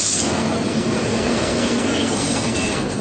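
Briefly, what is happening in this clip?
Intermodal freight train's double-stack well cars and trailer cars rolling past: a steady rumble of steel wheels on rail, with irregular clicks and clacks as wheels cross rail joints and a few brief wheel squeals.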